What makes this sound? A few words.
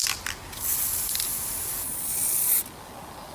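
spray paint can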